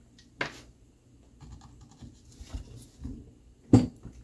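Small screwdriver working a screw out of a plastic block on an RC truck chassis: faint scratching and ticking, with a sharp click about half a second in and a louder tap near the end.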